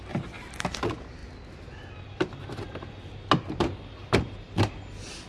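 Plastic back panel of an LG semi-automatic washing machine being pressed and knocked into place on the plastic cabinet: a run of about eight irregular plastic knocks and clicks, the loudest in the second half.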